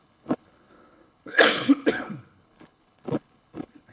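A man coughing: a short, loud fit of two or three coughs about one and a half seconds in.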